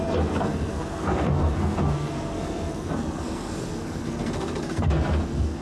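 Construction machinery running with a steady hum, with several sharp knocks through it; the loudest knock comes about five seconds in.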